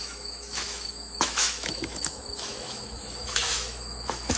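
Steady high insect chirring, with several light clicks and knocks from parts being handled.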